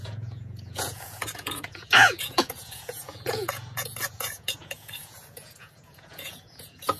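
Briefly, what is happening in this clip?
Metal forks clinking and scraping on plates as spicy noodles are eaten, in quick irregular clicks.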